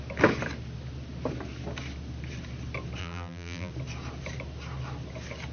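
Felt-tip marker drawing small circles on construction paper: faint, short scratching strokes, with one sharp tap about half a second in.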